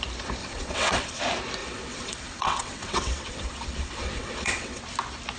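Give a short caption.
A stirring utensil mixing charcoal colorant into soap batter in a plastic measuring jug: faint, scattered clicks and taps against the jug's plastic sides, with a couple of softer scraping sounds.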